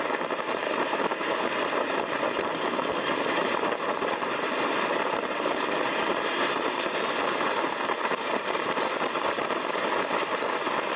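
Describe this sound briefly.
Off-road vehicle driving over a gravel forest track, heard from inside the cabin: engine and tyre-on-gravel noise, sped up into a steady, fast crackling rattle.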